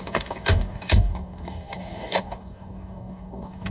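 Two heavy thuds about half a second apart, then a lighter click, as things are handled at a car's centre console and its lid is shut, over a steady low hum in the cabin.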